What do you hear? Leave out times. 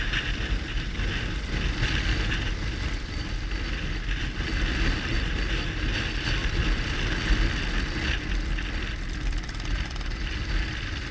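BMW R1200GS Adventure's flat-twin boxer engine running as the bike rides along a rough dirt track, with wind rumbling on the microphone.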